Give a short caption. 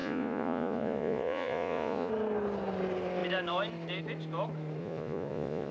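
Racing motorcycle engines at high revs going past one after another, their pitch rising and falling as the riders change gear and as each bike passes.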